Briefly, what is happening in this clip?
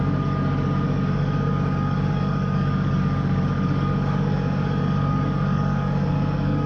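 Farm tractor engine running steadily under load while pulling a three-point mounted moldboard plow through the soil, with a constant high whine riding over the engine note.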